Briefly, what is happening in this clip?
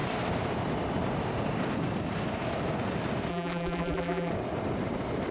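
2021 Yamaha XSR900's inline-three engine running under way, mixed with heavy wind noise.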